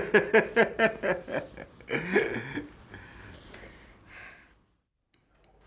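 Chuckling laughter and breathy voices that die away over the first four seconds or so. A short dead gap follows about five seconds in, then faint room tone with a few light taps.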